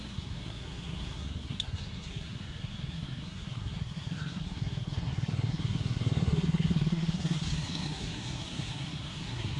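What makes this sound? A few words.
motorcycle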